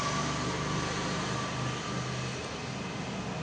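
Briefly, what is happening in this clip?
Steady engine-like background drone of machinery, with a faint whistling tone over it.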